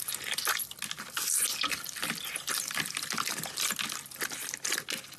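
Hands squeezing and kneading clear green slime with soft cubes mixed in, making wet squishing sounds with a dense, irregular run of small pops and crackles.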